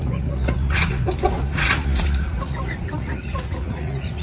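Backyard chickens clucking now and then, over a low background rumble that fades out about halfway through.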